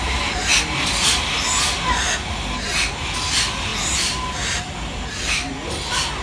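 GWR 2-8-0 tank steam locomotive No. 5239 'Goliath' pulling away, its exhaust chuffing in a regular beat of about two chuffs a second, fading slightly as it draws away.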